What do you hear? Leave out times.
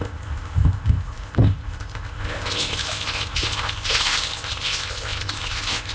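Water splashing and trickling beside a small wooden fishing boat, over a steady low rumble.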